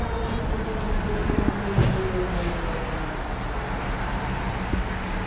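Distant road traffic: a steady low rumble, with faint thin high-pitched tones above it.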